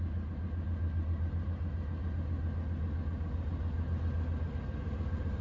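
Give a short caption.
Diesel locomotives of a Norfolk Southern freight train, led by two GE AC44C6M units, approaching: a steady low engine rumble that grows gradually louder as the train comes nearer.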